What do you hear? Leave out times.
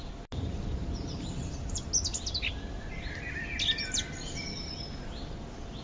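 Many songbirds chirping and trilling in repeated bursts over a low rumble and a faint steady hum.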